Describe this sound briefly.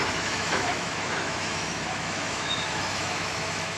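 Caterpillar D9G crawler dozer working under load: the diesel engine runs steadily while the steel tracks squeal and clank as it pushes earth.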